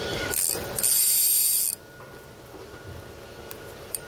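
Spinning fishing reel being worked: a brief high click about half a second in, then about a second of loud, even mechanical reel noise that stops sharply, then faint background.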